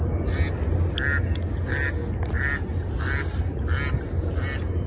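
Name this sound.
duck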